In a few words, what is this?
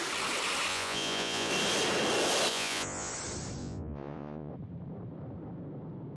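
jet engine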